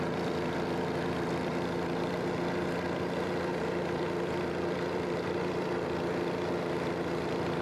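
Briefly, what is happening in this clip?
Twin supercharged Detroit Diesel 6-71 two-stroke diesel engines of a 12-wheeled Chamberlain tractor running steadily.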